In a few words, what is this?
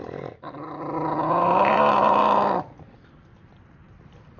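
dog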